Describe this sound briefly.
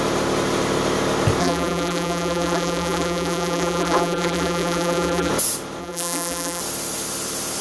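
A steady mechanical hum with a few faint clicks.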